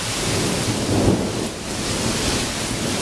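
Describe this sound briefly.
Heavy rain and strong wind of a thunderstorm, a steady loud hiss.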